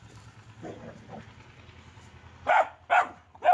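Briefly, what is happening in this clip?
Boxer dog barking: three quick barks.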